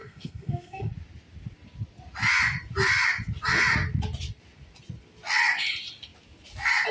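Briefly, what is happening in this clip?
Crows cawing repeatedly, short harsh caws mostly in twos and threes, about nine in all.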